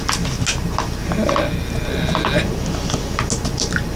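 Irregular light clicks and taps of a plastic snack package being handled and pried at by hand as it is opened.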